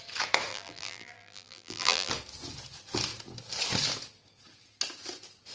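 Clear plastic wrap being torn and pulled off a wooden box by hand, crinkling and tearing in irregular bursts, with a short lull about four and a half seconds in.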